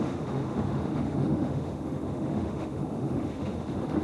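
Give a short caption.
Car driving along a dirt road, heard from inside the cabin: steady engine hum under the rumble of tyres on the unpaved surface.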